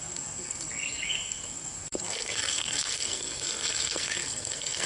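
Garlic, lemongrass and other aromatics sizzling and crackling in a hot wok over a wood fire, the crackle setting in about two seconds in after a quieter start.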